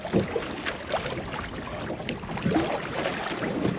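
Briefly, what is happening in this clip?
Sounds of a small fishing boat on the water.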